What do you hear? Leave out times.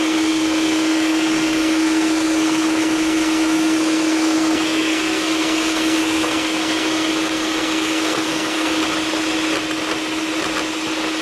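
Electric stand mixer running steadily, its beaters whirring through butter-and-egg cake batter.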